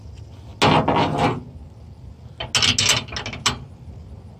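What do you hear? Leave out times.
Ratchet wrench clicking in short bursts of strokes with pauses between, running 5/16 flange nuts down onto bolts through a steel trailer frame.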